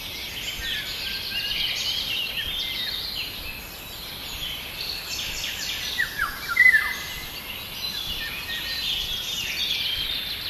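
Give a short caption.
Songbirds singing and chirping together.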